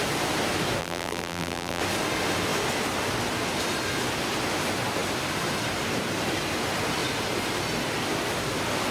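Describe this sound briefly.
Steady, even hissing din of fish-processing machinery and conveyors.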